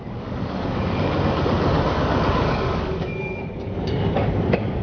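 Double-deck electric street tram running past on its track: a rumble of wheels and running gear that swells and then drops away, followed by a few sharp clicks near the end.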